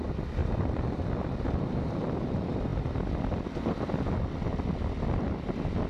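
Steady wind buffeting the microphone, mixed with the low rumble of a vehicle travelling along a road.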